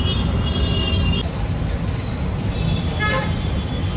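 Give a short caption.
Road traffic with several short car-horn toots over a steady low rumble.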